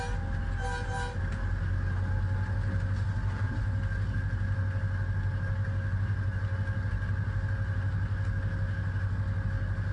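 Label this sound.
diesel locomotive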